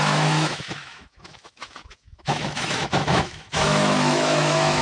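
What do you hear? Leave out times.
Electric jigsaw cutting through a wooden board, its motor and blade running in short runs that start and stop abruptly, with brief silent gaps between.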